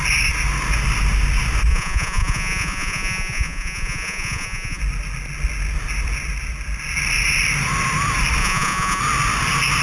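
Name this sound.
skiing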